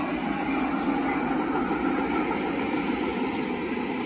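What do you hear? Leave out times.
Union Pacific freight train passing close by.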